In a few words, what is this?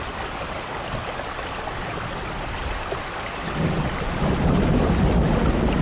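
thunderstorm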